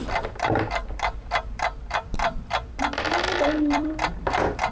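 Clock ticking at an even fast pace, about four ticks a second, marking a running countdown timer.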